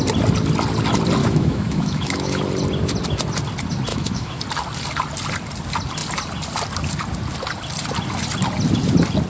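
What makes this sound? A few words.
water splashing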